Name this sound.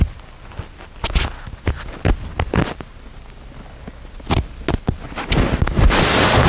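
crackling noise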